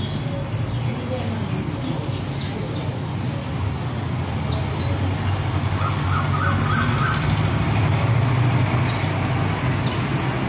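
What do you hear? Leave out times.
Sparrows chirping.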